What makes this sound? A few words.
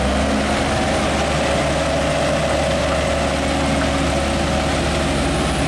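backhoe loader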